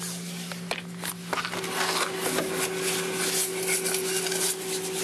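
Vending machine humming steadily. About one and a half seconds in, its vend motor starts running with a higher steady whir and rapid rattling clicks as it dispenses a purchased item.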